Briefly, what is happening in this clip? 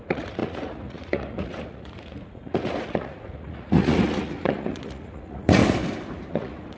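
Fireworks going off in a rapid, irregular string of bangs and crackling pops, with a few deeper, louder booms among them.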